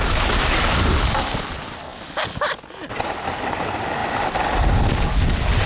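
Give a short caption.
Wind buffeting an action camera's microphone, with skis scraping and sliding over snow. The rushing noise and rumble change abruptly several times as the clips cut.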